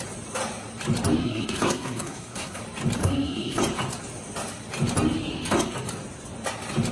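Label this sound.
heading machine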